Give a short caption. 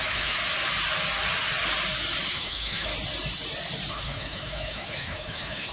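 Chopped onions sizzling in hot ghee in a stainless steel kadai as they are stirred.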